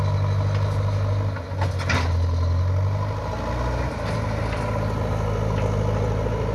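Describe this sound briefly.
Old JCB 3DX backhoe loader's diesel engine running under load as the machine works earth, its speed stepping up and down several times.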